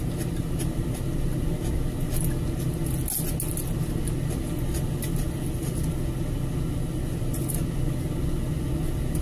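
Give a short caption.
Eating sounds: chewing and fingers picking apart fried milkfish and rice, small scattered clicks and crackles over a steady low hum.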